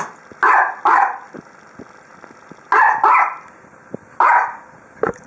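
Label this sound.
dog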